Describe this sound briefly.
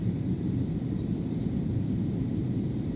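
Airliner cabin noise: the jet's engines and the airflow over the fuselage make a steady, deep rush, heard from inside the passenger cabin.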